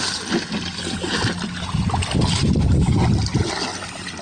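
Legs wading through shallow water in a flooded rice paddy, splashing and sloshing irregularly with each stride. About halfway through comes a louder, deeper rumble lasting about a second.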